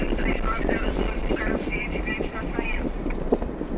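Steady rumbling road noise of a moving car, with frequent small knocks and rattles. A high, wavering voice-like sound runs over it until about three seconds in.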